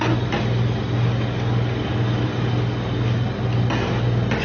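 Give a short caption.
Metal spatulas scraping and tapping on a steel ice-cream cold plate as rolled ice cream is pushed up into rolls and the frozen residue is scraped off. The scrapes and clicks come in irregular clusters over a steady low hum.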